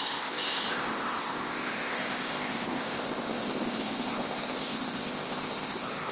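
A small engine running steadily, heard as a fast, even pulsing under a constant rush of noise.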